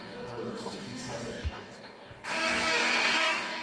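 Basketball arena ambience of crowd noise and court sounds, then about two and a half seconds in a steady arena horn sounds for about a second.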